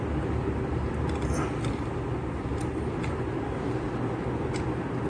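Steady low background noise, with a few faint clicks in the second half as the luggage scale is handled.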